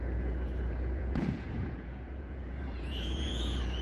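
Fireworks going off: a sharp bang about a second in, then a wavering high whistle for about a second and a half, ending in another bang at the end.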